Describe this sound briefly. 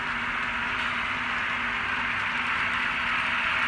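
N scale model freight train running along the track: steady wheel-on-rail running noise mixed with sampled GE Tier 4 GEVO diesel engine sound from an ESU LokSound sound decoder, played through the model's small speaker.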